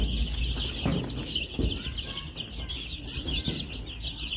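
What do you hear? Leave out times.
A flock of baby chicks peeping continuously, many high, short cheeps overlapping into a constant chorus.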